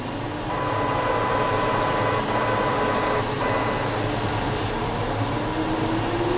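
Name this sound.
glider airflow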